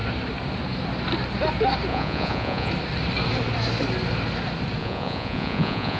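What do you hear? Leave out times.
A tractor engine runs steadily under scattered voices of people talking nearby. A few sharp knocks come through.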